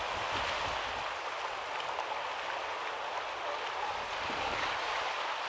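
Steady rushing of surf on a rocky lava shore.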